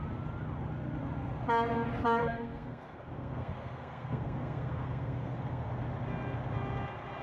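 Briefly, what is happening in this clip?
Semi truck's diesel engine running steadily as it rolls slowly past.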